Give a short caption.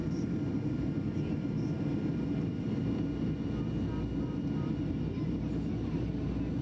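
Steady engine and airflow rumble inside the cabin of a Boeing 737-800, heard at a window seat beside the CFM56-7B turbofan, with a faint steady whine above it, as the jet descends to land.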